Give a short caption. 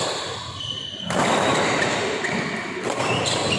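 Badminton rackets striking a shuttlecock in a doubles rally.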